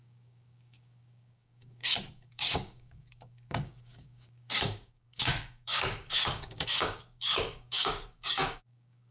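A hand tool scraping in about a dozen short, harsh strokes roughly half a second apart, starting about one and a half seconds in and stopping a second before the end.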